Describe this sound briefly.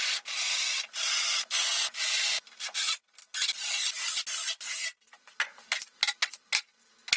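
Cordless drill boring, countersinking and driving screws into birch plywood: a thin, hissy cutting sound in many short runs, broken by brief gaps.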